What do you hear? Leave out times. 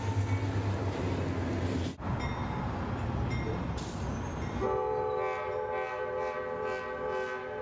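Freight diesel locomotives running light sound a multi-chime air horn in four blasts, the third a little shorter. A low diesel engine rumble and rushing train noise fill the gaps between the blasts.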